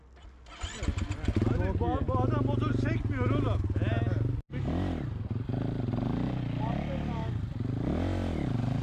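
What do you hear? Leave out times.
Enduro dirt bike engine idling steadily.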